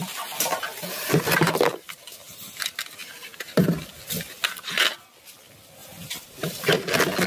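Plastic toy guns clattering, knocking and scraping against each other and the cardboard box as a hand rummages through them and lifts one out, in irregular bursts of clicks and rustles.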